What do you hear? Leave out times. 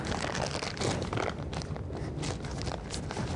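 Plastic piping bag full of cake batter crinkling in gloved hands as it is lifted, squeezed and twisted closed.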